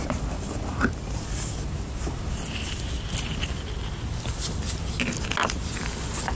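A few faint clicks and taps as the plastic cap of a brake fluid reservoir is unscrewed and taken off, with the sharpest click near the end.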